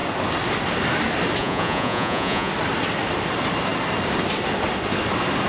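Tea-box packaging machinery running steadily, a continuous mechanical clatter with a faint high whine.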